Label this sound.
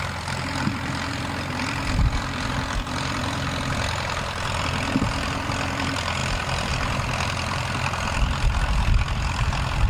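tractor engine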